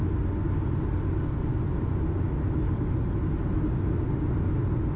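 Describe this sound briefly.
Steady cabin noise of an Airbus A220 on its descent, as heard from a window seat over the wing: the drone of its Pratt & Whitney PW1500G geared turbofans and the rush of air, mostly deep and even, with a faint steady hum in it.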